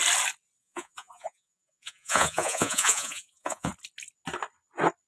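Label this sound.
pouring water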